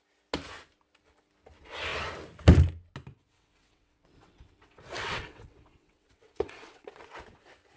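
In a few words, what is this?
power drill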